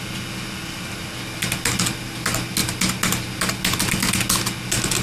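Typing on an HP dv8000 laptop keyboard: a lone key click just after the start, then a quick, irregular run of keystrokes from about a second in as a terminal command is typed.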